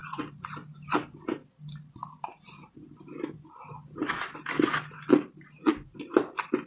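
Shaved ice being crunched and chewed in the mouth: irregular crisp crunches a fraction of a second apart, densest about four and a half seconds in, with a low steady hum underneath.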